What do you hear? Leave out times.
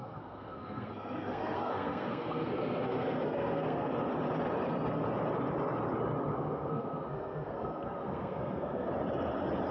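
Highway traffic passing close by: heavy diesel trucks and a coach bus going past one after another, their engine and tyre noise swelling and fading several times.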